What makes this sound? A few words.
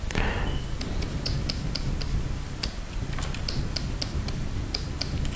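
computer clicks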